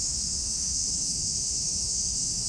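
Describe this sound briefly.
Orange tabby cat meowing several times in short, curving calls.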